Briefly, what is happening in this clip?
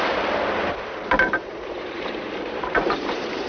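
Sea and wind on a sailing ship under way: a steady rush of wind and water.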